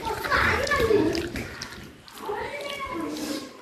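A child's high voice in two stretches of calling or vocalising, each a second or so long, with a short gap between them.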